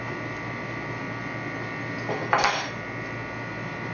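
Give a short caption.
Steady electrical hum.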